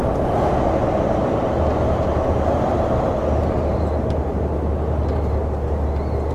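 Steady engine drone and road noise inside an articulated lorry's cab while it drives along an open road.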